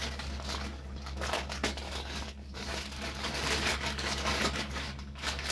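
Packaging crinkling and tearing by hand as a small package of patches is opened and handled, with irregular rustles and crackles.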